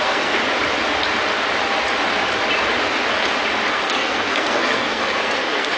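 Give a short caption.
Thick taro-stolon and shrimp curry bubbling and sizzling in a pot on the stove, a steady hiss as the sauce cooks down, with a couple of faint clicks.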